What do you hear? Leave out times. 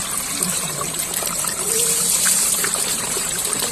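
Water trickling and pattering at a bamboo fish-trap screen, with a constant scatter of tiny clicks and splashes from a dense mass of small fish wriggling in the shallows.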